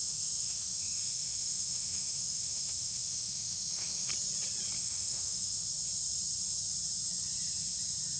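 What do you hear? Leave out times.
Insect chorus in the forest: a steady, unbroken high-pitched drone.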